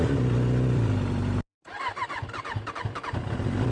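Vehicle engine: a steady low hum that cuts off abruptly about one and a half seconds in, then, after a brief silent gap, a quick run of repeated chirping pulses.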